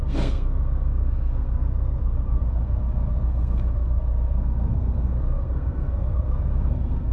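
Semi-truck engine running steadily, with a short burst of hiss about half a second in.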